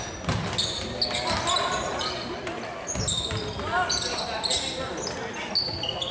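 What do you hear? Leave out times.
Basketball game sounds in a large gym: a basketball bouncing on the hardwood court in repeated knocks, with players and spectators calling out and shouting, and the hall echoing.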